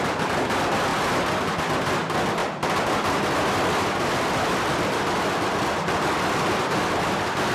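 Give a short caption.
A long string of firecrackers going off in a continuous, rapid crackle of bangs.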